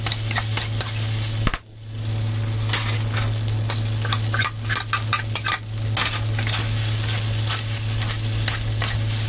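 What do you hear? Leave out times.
Metal wok spatula scraping and clacking against a steel wok as rice is stir-fried, over a steady sizzle of frying. The clacks come in quick clusters.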